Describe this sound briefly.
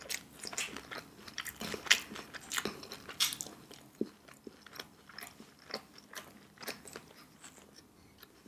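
Close-miked chewing of battered sweet and sour pork and rice: many small irregular mouth clicks.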